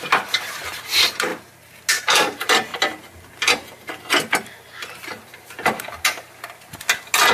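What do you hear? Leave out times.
Irregular clicks, taps and scrapes from hands handling a thin sheet-metal hood latch mount while threading the hood release cable through it and fitting rubber grommets.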